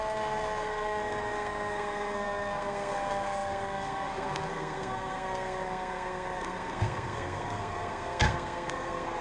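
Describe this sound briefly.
Fire trucks running.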